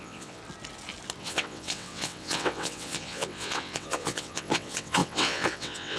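Irregular sharp knocks and slaps as hands dig and scrape wet mud and clods of soil around a plastic pipe. They are few at first and come several times a second from about one and a half seconds in.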